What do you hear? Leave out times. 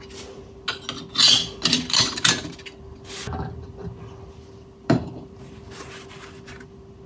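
Metal parts handled in a cast-iron drill press vise: a thin steel plate and the drill chuck set into the vise jaws.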